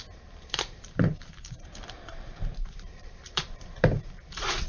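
A trading-card pack's foil wrapper being handled and torn open, with crinkling and small clicks, a couple of dull thumps, and a short rip about four and a half seconds in.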